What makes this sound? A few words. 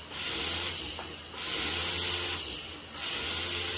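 powder coating gun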